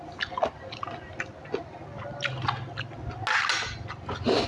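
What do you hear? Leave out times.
A person eating close to the microphone.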